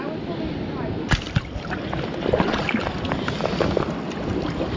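Wading into a shallow stream in rubber waders: water sloshing and splashing around the legs in irregular bursts, with one sharp knock about a second in.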